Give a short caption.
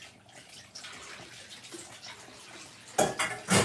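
Pot of potatoes boiling vigorously under a glass lid, a steady bubbling.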